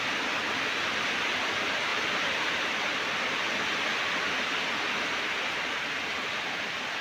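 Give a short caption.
Heavy tropical downpour: dense rain pouring down in a steady, even hiss.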